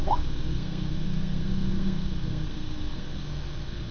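Steady low background hum, with one brief faint rising chirp about a third of a second in.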